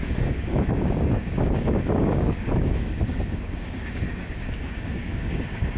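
Coal train's hopper cars rolling past with a steady low rumble, their wheels clacking over the rail joints, the clacks heaviest in the first half.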